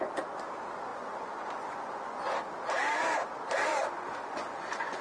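Cordless drill backing screws out of the wooden cabinet in two short trigger pulls, about two and a half and three and a half seconds in, the motor whine rising and falling with each pull.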